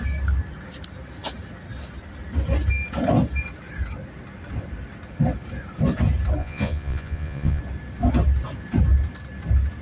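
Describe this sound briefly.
Inside a moving Indian Railways passenger coach of the Sadbhavna Express: a low running rumble with irregular clanks and rattles.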